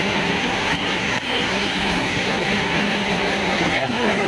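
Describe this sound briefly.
Steady rush of breaking ocean surf mixed with sea wind buffeting the microphone, loud and even throughout.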